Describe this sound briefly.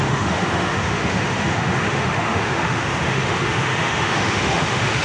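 Outdoor background noise with a motor vehicle running nearby.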